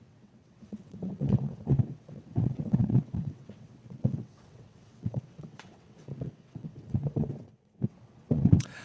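Handling noise of a handheld microphone being carried and passed to a reporter: a string of irregular dull bumps and knocks on the live mic, with no speech.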